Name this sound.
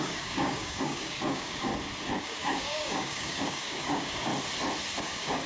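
steam locomotive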